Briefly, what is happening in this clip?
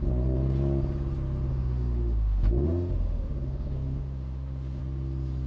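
Toyota 86's 2.0-litre flat-four boxer engine, heard from inside the cabin while driving.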